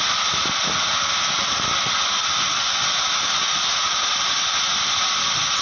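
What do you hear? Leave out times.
Vertical band saw running steadily.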